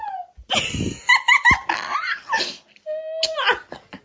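Young children's high-pitched giggling and squealing: a falling squeal, a quick run of three giggles about one and a half seconds in, and a held squeal that drops in pitch near the end.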